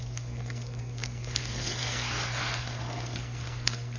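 Small fire of sticks and paper in a rusty metal burn barrel crackling faintly with scattered pops, a soft hissing rush about two seconds in, over a steady low hum.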